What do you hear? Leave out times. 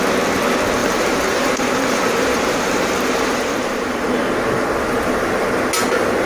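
Steady background hiss with a few sharp clicks and clinks of a pan and cooking utensils.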